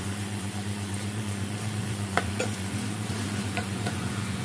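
Chicken nuggets deep-frying in hot oil in a pan over medium heat, a soft sizzle under a steady low hum. A few light clicks of a slotted spoon against the pan come in the second half.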